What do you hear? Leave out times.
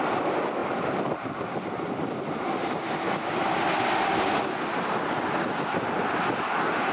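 Motorway traffic: heavy lorries and cars going past with a steady rush of tyre noise and diesel engines.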